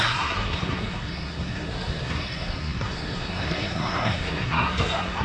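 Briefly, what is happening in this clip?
Indoor volleyball play on a hardwood gym floor: the ball being struck and bouncing, sneakers squeaking, and players calling out, all echoing in a large hall over a steady low rumble.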